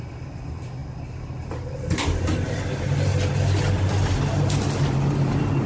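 Lift doors clunking and sliding open about two seconds in, with a steady low hum that gets louder after the clunk.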